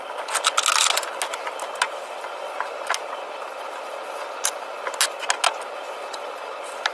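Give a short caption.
Scattered small clicks and scrapes from hand-stitching leather, as needles, thread and the layered leather wallet are handled, over a faint steady hiss. The clicks come singly or in short runs.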